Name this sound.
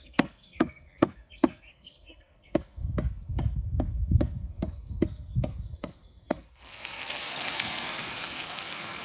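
wood chopping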